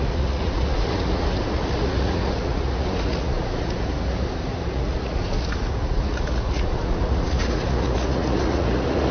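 Ocean surf breaking and washing over rocks: a steady rushing, with wind rumbling on the microphone. The surge swells near the end.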